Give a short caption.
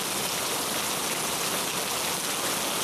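Steady rain falling: an even, unbroken hiss with a fine patter of individual drops.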